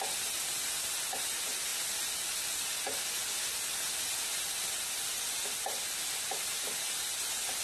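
Chopped cabbage, beans and carrot sizzling over high heat in a stainless steel pan, stirred with a spatula that makes a few light clicks against the pan.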